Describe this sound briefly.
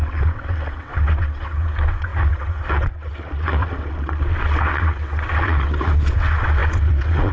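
Breaking white water splashing and sloshing over the nose of a surfboard and against a camera mounted on it, with a heavy, constant low rumble of water and wind buffeting the microphone.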